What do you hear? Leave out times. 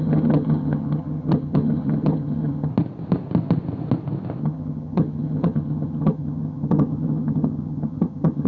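Fireworks display: aerial shells bursting in a string of sharp bangs over a low rumble.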